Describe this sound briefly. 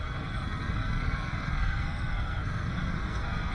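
Street traffic in a jam, with motorcycle and auto-rickshaw engines running at low speed.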